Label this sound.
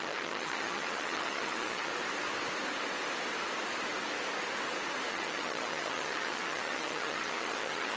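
waterfall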